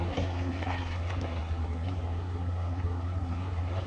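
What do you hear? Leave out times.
Zoomlion ZD160S-3 crawler bulldozer's diesel engine running steadily under work, with the tracks clanking.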